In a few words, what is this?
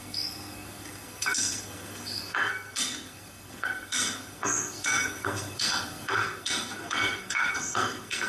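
metal shaper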